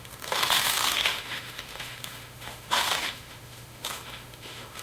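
Biting into and chewing crisp golden-brown toast topped with bacon and egg: a crunch about half a second in lasting about a second, a shorter crunch around three seconds in, then a small click.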